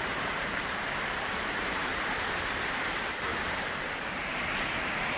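Steady rush of a waterfall cascading down a rock face into a pool.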